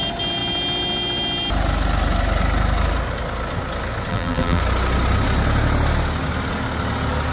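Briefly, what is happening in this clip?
Heavy diesel engines of earth-moving and farm machinery running, with a steady low rumble.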